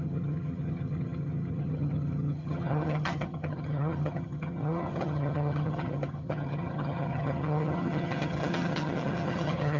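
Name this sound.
rally car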